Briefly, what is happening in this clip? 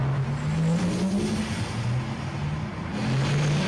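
Porsche Taycan Cross Turismo electric car driving at speed: a low electric-drive hum whose pitch rises and falls with speed over steady tyre and wind rush.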